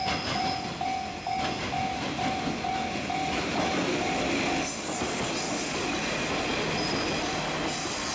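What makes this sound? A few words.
train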